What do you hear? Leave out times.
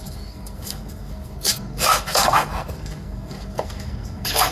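Household handling sounds: several short rustling or brushing noises and light clicks.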